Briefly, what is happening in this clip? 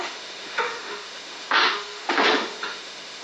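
Irregular clunks, knocks and rattles of hard plastic bin parts being handled and set down.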